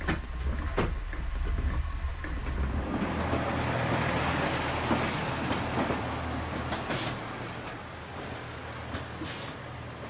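Class 144 Pacer diesel railcar heard from its cab: a low engine hum with a few sharp clicks from the wheels on the track. About three seconds in, the sound switches to the Pacer standing with its diesel engine idling, a rushing hiss and then short sharp hisses of air from its brakes.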